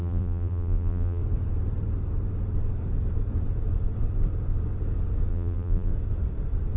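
The Harley-Davidson Fat Bob 114's Milwaukee-Eight 114 V-twin runs at a steady cruise, a deep even rumble heard from the rider's seat.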